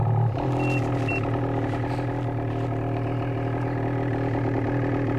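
Ski-Doo 850 Turbo snowmobile's two-stroke twin engine idling steadily just after start-up, a little louder in the first half second. Two short high beeps sound about a second in.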